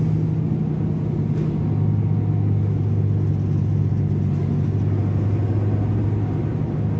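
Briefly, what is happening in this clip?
A Transjakarta city bus driving, heard from inside the passenger cabin: a steady low engine drone over road rumble, with the engine note changing a few times.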